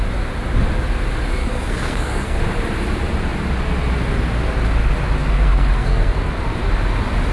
Sec., Jiaoxi Rd., Jiaoxi Township - Walking on the road
Walking on the road, Various shops voices, Traffic Sound
Sony PCM D50+ Soundman OKM II